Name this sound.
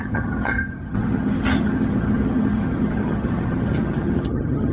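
whisk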